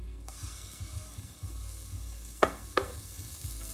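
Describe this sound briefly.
Pancake batter sizzling in a hot non-stick frying pan, with cooking utensils clinking and knocking against the pan and bowl several times.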